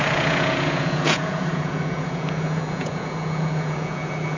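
Kokusan CS77 basket centrifuge spinning at speed, with a steady motor hum. A single sharp click comes about a second in.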